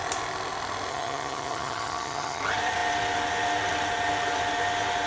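KitchenAid Artisan stand mixer's motor running as its beater mixes thick brownie batter briefly, just until the flour is worked in. About two and a half seconds in it is shifted to a higher speed, and its steady whine rises in pitch and gets a little louder.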